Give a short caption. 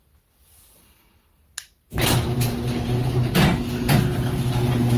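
Garage door opener motor running with a steady low hum as it raises a sectional garage door, with a few clicks and knocks from the door and its track.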